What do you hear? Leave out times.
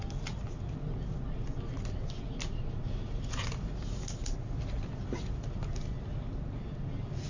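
Glossy baseball trading cards being handled: soft sliding rustles and small scattered clicks as cards are flipped off a stack and set down on piles.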